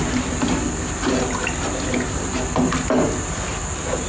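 A spatula stirring thick soup in a metal pot: a run of soft wet sloshing and scraping strokes, with a sharper knock about three seconds in.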